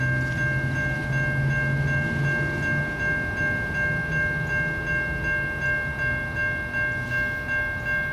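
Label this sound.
crossing bell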